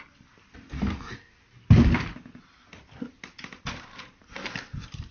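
Handling noises as a plastic 1/12-scale RC truck is lifted out of its cardboard packaging and set down: a few thuds, the loudest about one and a half seconds in, among lighter knocks and clicks.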